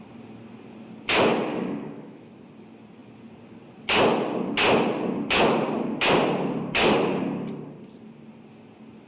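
Taurus RT 82 .38 Special revolver firing six shots. There is one shot, a pause of nearly three seconds, then five more in quick succession about two-thirds of a second apart. Each shot rings on briefly in the reverberant indoor range.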